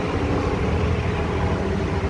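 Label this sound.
wind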